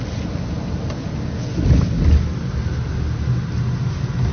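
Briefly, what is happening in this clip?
Car cabin noise while driving: a steady low rumble of engine and road.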